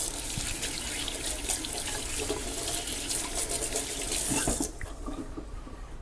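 Kitchen sink faucet running while hands are washed under the stream, then shut off about five seconds in.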